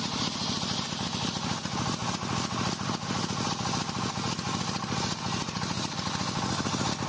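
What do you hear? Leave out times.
Homemade table-mounted circular saw running continuously while it rips a lamtoro (leucaena) log into boards: a steady motor hum under the hiss of the blade cutting the wood.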